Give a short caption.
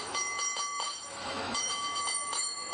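San Francisco cable car bell rung by its overhead pull cord in fast, shifting rhythms: rapid clapper strikes over a bell that rings on without a break.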